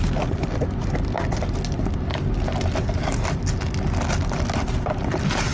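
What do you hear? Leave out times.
Trading-card box and foil pack being opened by hand: paper and foil tearing and crinkling, with scrapes and clicks as the cards are handled.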